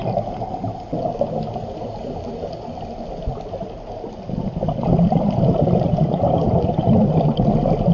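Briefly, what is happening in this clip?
Scuba diver's exhaled regulator bubbles heard underwater.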